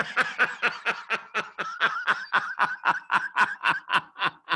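A man laughing in a long run of short, even "ha" pulses, about four a second, at one steady pitch.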